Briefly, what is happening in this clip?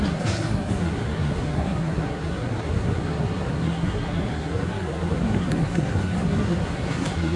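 Montréal Métro MR-73 train running between stations, heard from inside the car: a steady low rumble of rubber tyres and traction motors.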